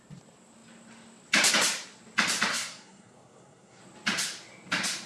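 Footsteps on a paver patio: five or six scuffing steps at a walking pace, with a gap in the middle.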